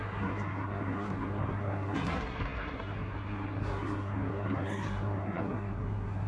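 Steady low hum under a continuous noisy rumble at a live-fire range, with a few faint sharp reports of distant gunfire spread through it.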